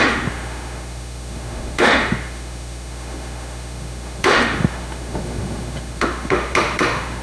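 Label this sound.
mallet and chisel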